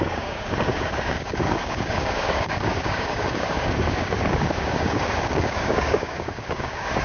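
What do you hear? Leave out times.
Steady road and wind noise of a moving car, heard from inside, with gusty wind buffeting on the microphone.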